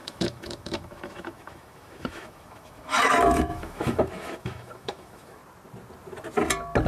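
Small window-pivot hardware (a plastic swivel, spring and rubber and metal washers) being handled and fitted to a sheet of car window glass. Light clicks and taps run throughout, with a louder rustling scrape about three seconds in, a sharp click a second later and another cluster of clicks near the end.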